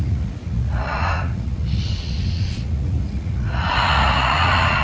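A woman breathing audibly through a warm-up stretch. There is a short breath about a second in, a fainter one around two seconds in, and a longer, louder breath near the end, over a steady low hum.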